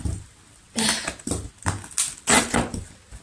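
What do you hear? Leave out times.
Scissors cutting through packing tape on a cardboard box: a run of irregular snips, scrapes and crinkles of tape and cardboard.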